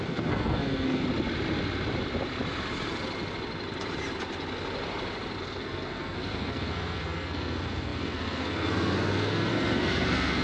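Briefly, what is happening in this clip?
Honda NC750X's parallel-twin engine running while being ridden, with wind rushing over the microphone.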